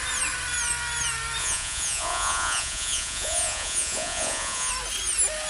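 Dental drill whining, its high pitch wavering up and down several times a second, with short lower glides in pitch from about halfway through.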